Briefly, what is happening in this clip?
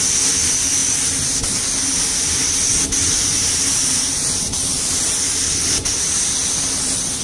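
Gravity-feed spray gun hissing steadily as it sprays clear coat, with short regular breaks between passes.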